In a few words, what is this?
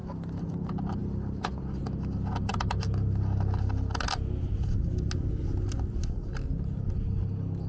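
cable tie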